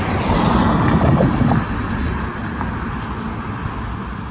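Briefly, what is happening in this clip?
Cars driving past on the road, the tyre and engine noise swelling and fading as each one goes by, with wind rumbling on the microphone.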